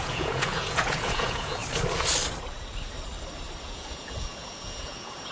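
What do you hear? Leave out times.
Elephants wallowing in mud.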